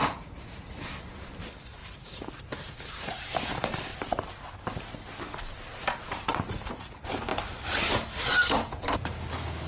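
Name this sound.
plastic wrap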